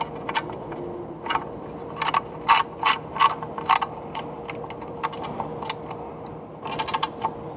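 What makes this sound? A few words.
ratchet wrench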